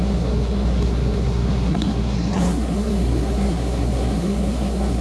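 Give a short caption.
Steady machine hum from a 50-watt CO2 laser cutter setup's running fans and pumps.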